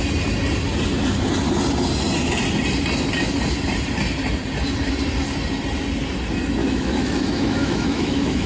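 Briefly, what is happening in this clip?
Freight cars of a long mixed manifest train rolling past close by: a loud, steady rumble of steel wheels on the rails that holds for the whole stretch.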